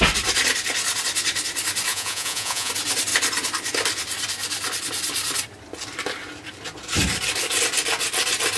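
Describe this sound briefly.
Light emery paper rubbed by hand over a bulb horn's repaired tube, smoothing the hardened filler.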